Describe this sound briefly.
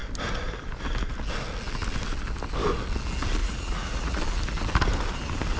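Privateer 161 enduro mountain bike descending a dirt trail: steady tyre and drivetrain noise with many knocks and rattles from the bike over rough ground, and low wind rumble on the microphone.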